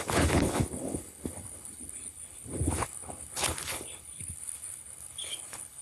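Rustling and soft thuds of someone moving close by in the first second and again near three seconds, then quieter, over a steady high hiss; a couple of faint chirps after five seconds.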